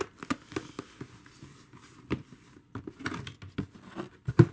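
A folded fleece throw blanket being pulled out of its cardboard box and handled: scattered rustles, scrapes and light clicks, with one sharp knock near the end.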